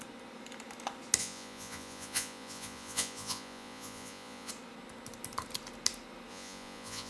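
Computer keyboard keystrokes typed irregularly, single sharp clicks with gaps between them, over a steady low hum.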